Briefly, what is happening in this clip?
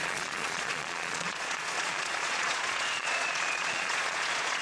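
Theatre audience applauding steadily, a dense continuous clapping, as the cast comes on stage for the curtain call.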